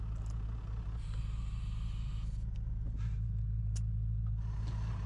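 Air chuck clicking onto a tire's valve stem and compressed air hissing into the tire in two stretches as it is aired up, over a steady low machine hum.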